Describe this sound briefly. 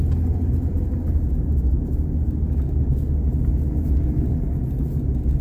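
Steady low rumble of a car driving, engine and tyre noise.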